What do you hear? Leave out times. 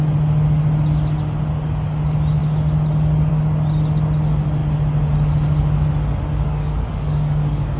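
Outdoor ambience: a steady low hum throughout, with faint, scattered high chirps from insects and birds.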